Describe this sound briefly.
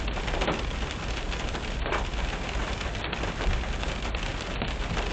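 Rain falling on a car's roof and windshield, heard from inside the car: a steady wash of rain with many separate drops striking at irregular moments.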